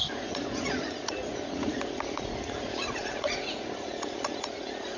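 A machete blade striking a green branch laid on a log: a series of about seven light, irregular chopping knocks as the branch is cut and trimmed.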